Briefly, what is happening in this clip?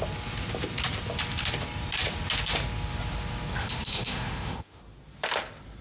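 Office room tone with a steady low hum and scattered computer-keyboard clicks.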